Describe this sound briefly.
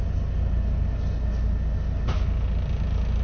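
MAN Lion's City city bus heard from inside the cabin.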